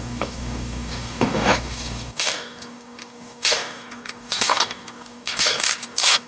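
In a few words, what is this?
center punch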